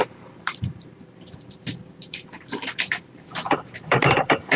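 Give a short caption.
Irregular clicks, taps and scuffs from a kitten playing right against the camera.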